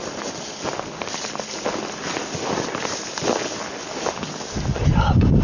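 Soft footsteps of a barefoot hunter walking quickly through dry, short prairie grass: faint light crunches and rustles. About four and a half seconds in, a louder low rumble comes in.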